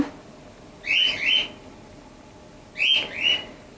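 Baby grey-headed flying-fox pup calling: two high, squeaky calls about two seconds apart, each made of two short notes.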